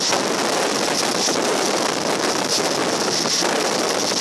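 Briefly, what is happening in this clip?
Steady rushing wind and running noise of a passenger express train at speed, heard from an open coach door, with wind buffeting the microphone throughout.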